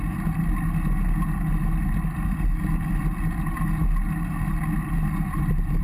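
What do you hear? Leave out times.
Loud, steady wind rumble and road noise on a bike-mounted action camera's microphone while riding a road bike.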